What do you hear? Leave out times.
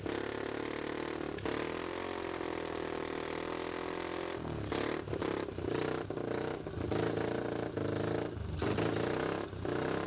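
Honda 250X ATV engine running just after a cold start, on a makeshift carburettor and a portable GY6 CDI. The throttle is blipped over and over, so the engine note keeps rising and dipping, with short stumbles between the revs.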